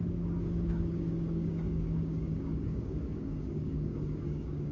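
Jet airliner heard from inside the passenger cabin: a steady low engine and airflow drone with a humming tone that dips slightly in pitch about three seconds in.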